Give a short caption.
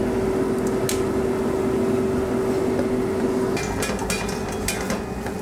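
A kitchen knife slicing seared steak on a wooden cutting board, with scattered taps of the blade and tongs against the board. Underneath are a steady frying sizzle and a constant hum.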